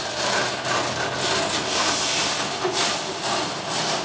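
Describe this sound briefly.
Steady machinery din with a low hum and scattered clattering knocks.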